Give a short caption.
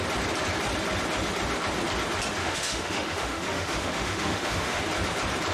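Bandsaw mill machinery running loudly.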